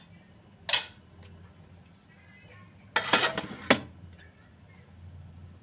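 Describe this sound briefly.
Stainless-steel kitchen containers and utensils clinking and clanking in scattered knocks as they are picked up and set down.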